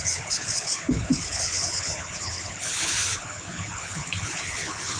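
Marker pen writing a word on a white board: faint, quick scratching strokes, with two short squeaks about a second in and a longer stroke around three seconds in.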